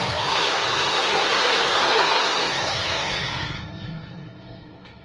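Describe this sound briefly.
Power drill running steadily with a high whine as it bores into the tiled wall.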